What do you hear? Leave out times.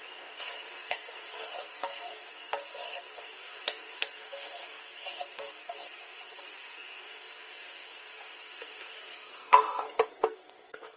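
Onion-tomato masala sizzling in a kadai with a steady hiss and small clicks.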